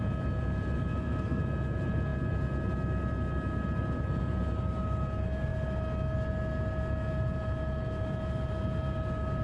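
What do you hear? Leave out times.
Helicopter heard from inside its cabin in steady cruising flight: the engine and rotor make a constant drone, with a steady high turbine whine over it.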